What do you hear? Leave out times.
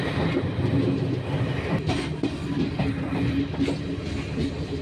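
Passenger train heard from on board its coach while running.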